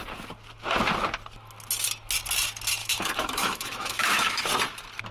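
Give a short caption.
Steel traps clinking and rattling against each other as gear is handled in a pickup truck bed.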